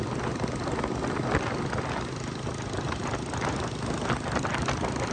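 Single-cylinder motorcycle engines running steadily while the bikes ride along at an even pace.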